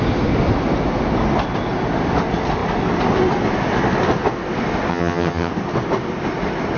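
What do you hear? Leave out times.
Long Island Rail Road electric multiple-unit trains passing close by, wheels clattering over the rail joints.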